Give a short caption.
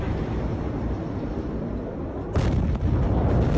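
Blast wave of the Beirut port explosion reaching the microphone.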